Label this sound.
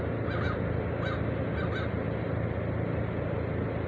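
raven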